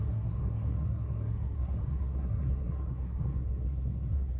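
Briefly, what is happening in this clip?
Turbocharged Hemi V8 in a Ram 1500, heard from the cab while driving.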